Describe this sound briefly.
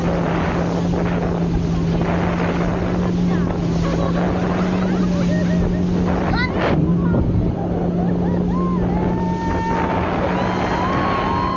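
Towing motorboat's engine running at a steady pitch under heavy wind on the microphone and rushing water, as an inflatable banana boat is pulled at speed.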